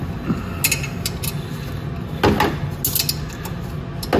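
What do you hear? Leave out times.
Wrench working an exhaust manifold bolt tucked behind a motorcycle frame.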